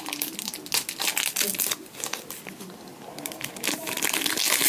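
Sticker packets being torn open by hand, the wrappers crinkling and crackling in bursts, with a quieter pause in the middle and the loudest crackling near the end.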